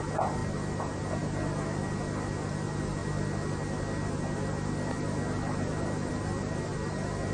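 Steady low electrical hum with faint hiss on the audio track, with one short sharp click about half a second in.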